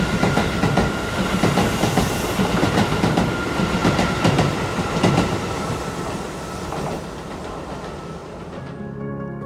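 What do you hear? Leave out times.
A Keisei 3000-series electric commuter train pulls out, its motor whine rising in pitch as it speeds up, with wheels clacking over the rail joints. After an abrupt drop in level, another Keisei commuter train runs in with a high whine that slowly falls in pitch as it brakes.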